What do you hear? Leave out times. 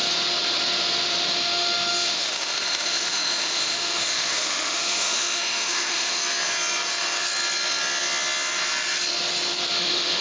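Table saw running with its blade tilted, making two bevel cuts along the edges of a wooden board.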